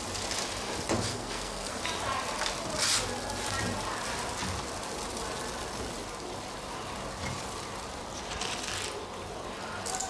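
Water at a rolling boil in a stainless steel pot, a steady bubbling hiss, while dry noodle blocks soften in it. A few small knocks sound over it, the sharpest about two and a half seconds in.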